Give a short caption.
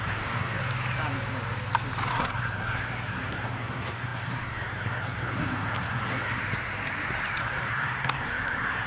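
Steady outdoor background noise: a low hum and an even hiss, broken by a few sharp, isolated clicks.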